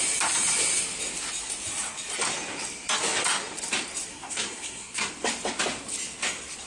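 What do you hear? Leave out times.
Steel frame bars knocking and clanking against a steel workbench and panel as they are shifted into place by hand: a few sharp metal knocks early on.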